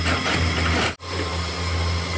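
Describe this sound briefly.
Tata Hitachi EX200 excavator's diesel engine running hard under digging load, a loud steady low hum with clatter and rattle over it. The sound breaks off and resumes abruptly at several edit cuts, and is somewhat quieter after the first one.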